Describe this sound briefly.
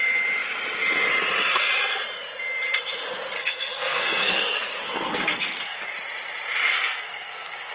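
RC model dump truck running with its reversing beeper sounding a steady repeated high beep, over continuous mechanical running noise.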